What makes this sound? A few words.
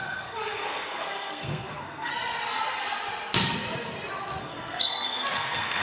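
volleyball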